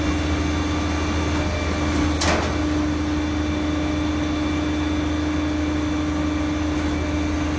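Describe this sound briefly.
Rear-loading garbage truck running steadily, a low engine hum under a constant whine, while a dumpster is tipped into its hopper. Three sharp clanks are spread through, as the trash and the container knock against the hopper.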